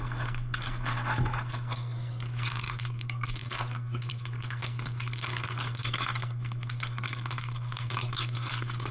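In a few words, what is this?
booster pack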